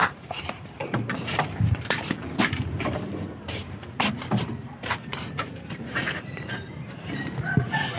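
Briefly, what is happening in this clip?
A phone handled close to its microphone.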